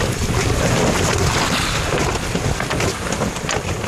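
Water splashing and lapping against a wooden outrigger dugout canoe under way, with many short scattered clicks and knocks from the boat.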